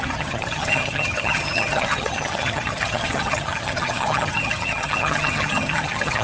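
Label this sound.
stream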